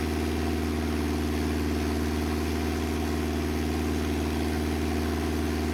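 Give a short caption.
An engine runs steadily with a deep hum under the hiss of a high-pressure water jet washing oyster shell and seed off the deck.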